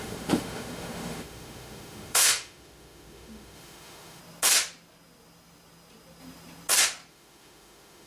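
Crosman Legacy 1000 multi-pump air rifle firing pellets: three sharp cracks a little over two seconds apart, after a faint click near the start.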